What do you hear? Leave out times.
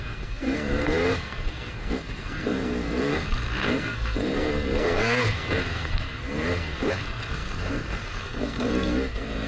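Dirt bike engine revving hard and easing off again and again as it rides a rough trail, its pitch climbing with each burst and falling between.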